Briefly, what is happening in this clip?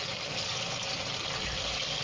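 Pieces of soya chap sizzling as they deep-fry in hot oil in a kadhai.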